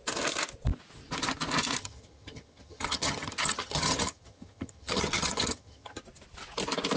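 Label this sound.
handling noise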